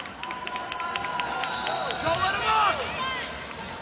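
Arena crowd noise: spectators' voices and scattered shouts, with a louder call or cheer near three seconds in.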